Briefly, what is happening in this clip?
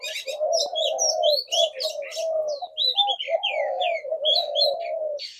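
Spotted doves cooing almost without a break, a male in breeding condition, with many small birds chirping high above the coos.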